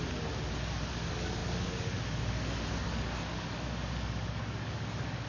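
City street ambience: a steady low rumble of traffic at an intersection.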